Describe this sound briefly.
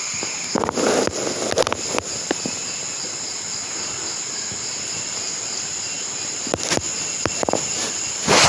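Steady, high-pitched chorus of insects droning throughout.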